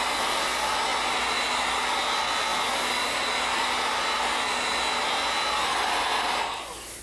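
Electric heat gun running steadily, blowing hot air onto old grip tape on a golf shaft to soften the tape and its glue for removal. The noise dies away about a second before the end.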